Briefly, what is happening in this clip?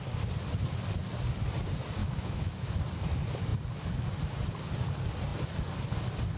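Wind buffeting the microphone at the bow of a Nelson 34 motor cruiser under way at about 12 knots, over the rush of water along the hull. It is a steady, noisy rumble, heaviest in the low end.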